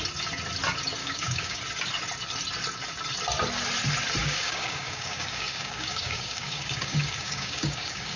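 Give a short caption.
Boiled trotters (paya) frying in about a cup of hot oil in an aluminium pot.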